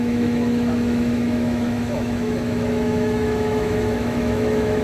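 Steady mechanical hum holding one constant low tone with fainter higher tones above it; another higher tone joins about two seconds in.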